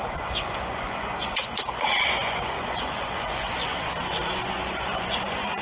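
Steady outdoor ambience with an even, high-pitched drone of insects. A few sharp clicks and a short chirp come about two seconds in.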